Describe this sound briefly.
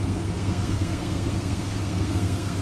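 Laminar flow hood blower running steadily: an even hum with air noise that does not change.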